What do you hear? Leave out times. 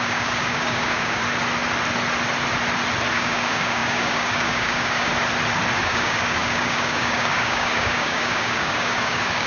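Steady rain pouring down on leaves and a roof.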